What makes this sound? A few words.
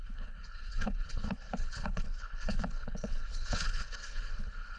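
pruning saw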